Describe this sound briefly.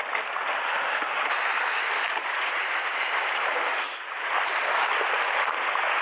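Sea water washing against shoreline rocks.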